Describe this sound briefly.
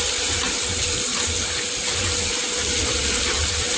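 Soaked tamarind squeezed and kneaded by hand in a steel bowl of water, a steady wet sloshing as the pulp dissolves for the rasam's tamarind water.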